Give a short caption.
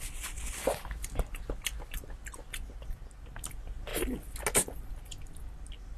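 Close-up wet eating sounds: biting, sucking and chewing of soft, saucy braised offal, with irregular smacks and slurps.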